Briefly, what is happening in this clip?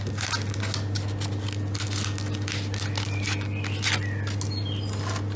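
A knife cutting through crisp toast around a paper template: scattered small crunches and scrapes of the blade through the crust.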